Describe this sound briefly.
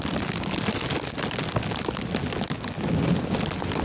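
Blizzard wind driving snow and ice pellets against the microphone: a dense, irregular crackle of small ticks over a steady rush of noise.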